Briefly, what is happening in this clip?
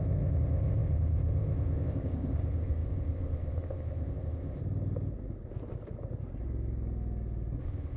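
2023 Honda Transalp XL750's 755 cc parallel-twin engine and exhaust running under way, its pitch rising and falling with the throttle.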